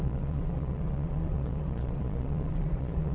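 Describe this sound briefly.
In-cab sound of a 1-ton refrigerated box truck cruising on a highway: steady engine and road-noise drone.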